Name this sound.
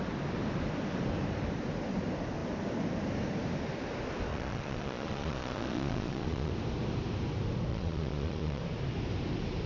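waterfall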